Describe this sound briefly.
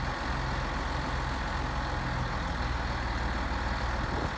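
John Deere 8310 tractor's six-cylinder diesel engine idling steadily.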